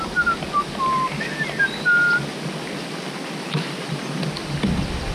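A run of short, clear whistled notes at changing pitches, then one longer note falling in pitch near the end. A single sharp knock comes a little under four seconds in.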